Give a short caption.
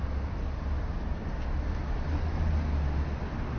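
Steady street traffic noise from passing cars, with a deep low rumble that swells and fades a few times.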